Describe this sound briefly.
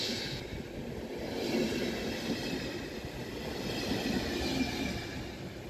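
ZSSK locomotive-hauled passenger train passing close by on the platform track.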